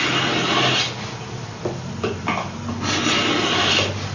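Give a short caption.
Mini diamond whetstone on a wooden handle stroked along a steel knife edge in a guided sharpening jig.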